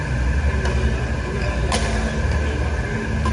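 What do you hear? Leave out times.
Badminton rackets striking a shuttlecock during a rally.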